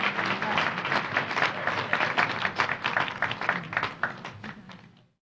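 Audience applauding, the clapping thinning out and fading away about five seconds in.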